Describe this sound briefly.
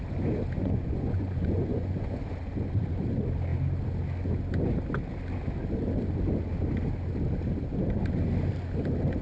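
Yamaha 70 hp outboard motor running steadily at trolling speed, about 1,200 RPM, a low even hum, with wind rumbling on the microphone.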